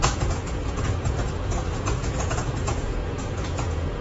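Rapid, irregular clicking of typing on a computer keyboard, over a steady low hum.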